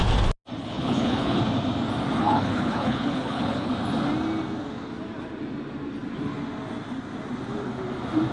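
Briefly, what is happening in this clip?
Steady road and engine noise inside a moving car's cabin, with faint muffled voices underneath.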